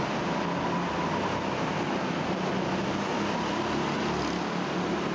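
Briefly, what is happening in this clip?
Go-kart engines running as several karts lap a track, a steady drone whose engine notes waver up and down.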